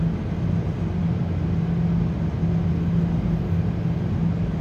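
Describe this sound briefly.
Steady low machine hum with a constant low tone and no clear events.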